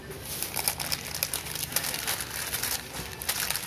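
Plastic anti-static bag crackling and crinkling in quick irregular clicks as a graphics card wrapped in it is handled and lifted out of its foam box insert.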